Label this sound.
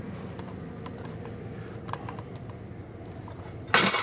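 scrap metal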